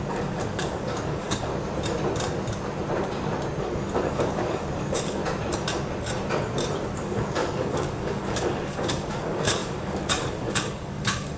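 Irregular small clicks and light scraping as a kitchen knife blade is worked around a raw chicken wing bone on a plastic cutting board, cutting the skin free. A few sharper clicks come near the end.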